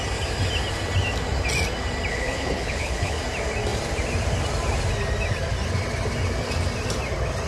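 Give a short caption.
Outdoor ambience: small birds chirping repeatedly over a steady low rumble.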